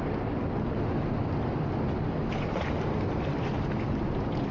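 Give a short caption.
Steady rush of a fast river flowing over rocks close by.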